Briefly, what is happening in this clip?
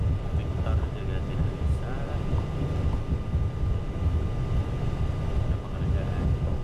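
Airbus A320 cockpit noise while taxiing: a steady low rumble with a constant thin whine over it, from the engines at taxi power and the cockpit systems.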